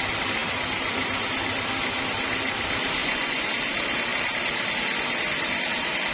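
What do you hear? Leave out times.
Vertical band saw mill running steadily, sawing lengthwise through a hard acacia log with an even, unbroken noise.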